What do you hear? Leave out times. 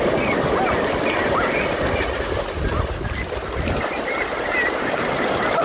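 A large flock of domestic ducks quacking over one another, with water splashing and churning as a person wades quickly through the flooded paddy among them.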